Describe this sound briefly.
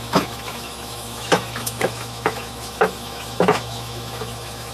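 Wooden spoon stirring chili powder into thick, sticky glutinous-rice gochujang in a stainless steel bowl.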